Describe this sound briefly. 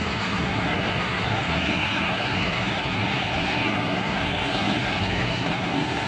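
Airbus A321 airliner's twin jet engines at takeoff thrust during the runway roll, a loud steady jet noise with whining tones.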